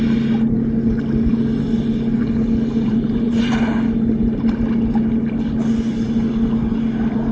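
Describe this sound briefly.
Steady low hum of a boat motor running at a constant pitch. A few brief hissy noises sound over it.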